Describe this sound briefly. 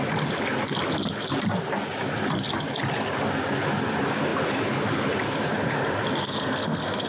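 Steady rush of water from a dam's open spillway, with splashes and rattling clicks as a hooked striped bass thrashes at the side of a boat during unhooking.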